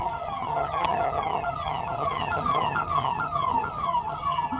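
Police vehicle siren repeatedly sweeping down in pitch and jumping back up, about two to three times a second. A steady pitched tone joins it near the end.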